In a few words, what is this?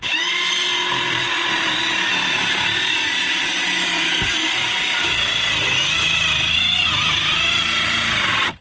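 jigsaw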